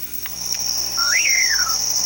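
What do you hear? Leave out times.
Night forest ambience: insects trilling in one steady high-pitched band, with a few short calls that rise and fall.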